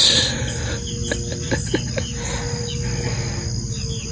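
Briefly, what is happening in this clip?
Outdoor ambience of insects trilling steadily at a high pitch.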